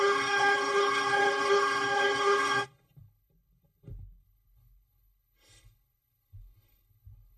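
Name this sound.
hurdy-gurdy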